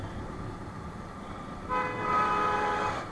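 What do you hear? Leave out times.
Motorcycle riding through traffic.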